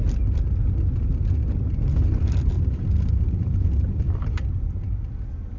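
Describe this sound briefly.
Car cabin noise while driving over a rough, worn road: a steady low rumble of tyres and engine, with scattered small knocks and rattles.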